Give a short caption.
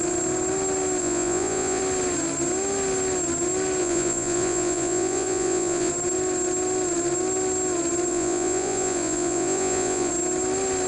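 DYS 320 FPV quadcopter's electric motors and propellers whirring in flight, the pitch wavering up and down as the motor speeds change, with a thin steady high whine above.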